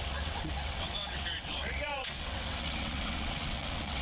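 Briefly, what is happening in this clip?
Off-road Jeep engine running steadily, with onlookers' voices talking over it.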